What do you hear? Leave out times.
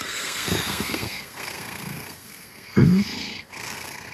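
Maine Coon cat purring quietly while being petted.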